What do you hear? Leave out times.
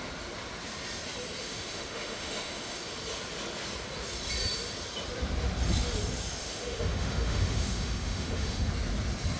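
Freight train of hopper cars rolling past: steady wheel-on-rail noise over a low rumble that swells and fades, with thin high-pitched squeals coming and going.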